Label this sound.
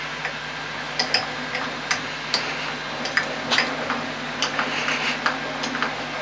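milling machine handwheel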